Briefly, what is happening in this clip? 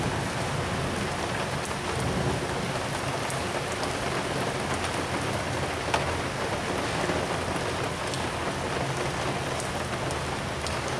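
Heavy rain falling steadily, with individual drops ticking on nearby surfaces.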